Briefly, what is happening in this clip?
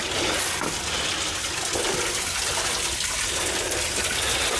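Steady trickle and gurgle of water running among the rocks of a gully stream.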